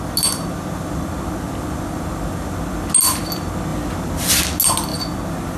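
A paintbrush clinking against a small glass jar of acrylic paint: three light, ringing clinks, about half a second in, at about three seconds (the loudest) and near five seconds, with a short brushing scrape just before the last.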